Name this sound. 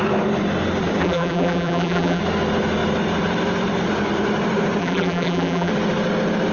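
skid steer engine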